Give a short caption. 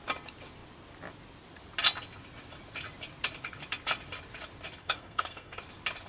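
Chrome lug nuts being spun by hand onto the wheel studs of a Mitsubishi Lancer's alloy wheel: a run of small, irregular metallic clicks of nut on thread.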